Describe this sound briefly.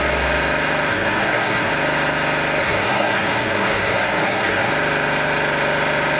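Milk homogenizer running steadily: an electric motor driving a brass three-plunger high-pressure pump, pumping a mix of water and food oil through the homogenizing valve.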